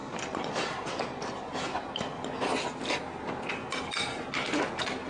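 A person chewing a mouthful of stir-fried pork intestines with pickled cabbage and crisp bamboo shoots, giving a run of small irregular crunches and wet mouth clicks.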